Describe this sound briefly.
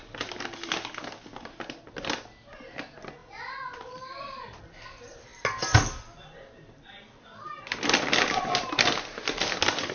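Large plastic bag of Epsom salt crinkling and rustling as a stainless steel measuring cup is dug in and scooped full of salt, in two long stretches.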